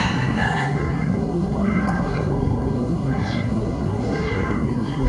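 A kitten meowing: a series of short calls, roughly a second apart, over a steady low hum.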